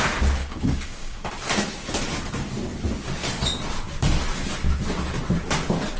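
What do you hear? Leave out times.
Polystyrene foam packaging squeaking and scraping as a foam shipping box is worked loose and its lid pulled off, with cardboard rustling and knocks.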